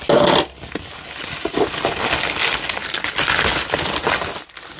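Plastic poly mailer crinkling and rustling as it is handled, with a loud rustle about half a second in and irregular crackling after it.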